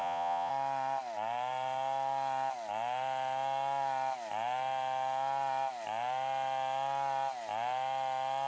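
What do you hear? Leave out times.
Chainsaw running under load, cutting.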